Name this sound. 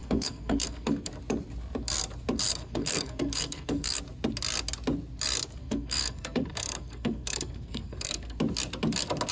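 ratchet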